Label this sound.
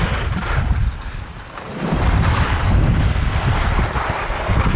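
wind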